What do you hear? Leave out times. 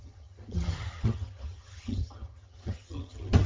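Handling noise from a loose board being stood among stacked panels and boxes.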